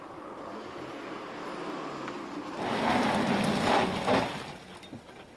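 Audi RS3 Sportback driving past at speed: road and engine noise building to a close pass about three and a half seconds in, then fading away.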